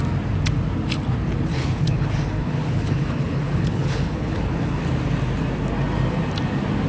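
Steady low hum of engine and road traffic, with a few faint clicks.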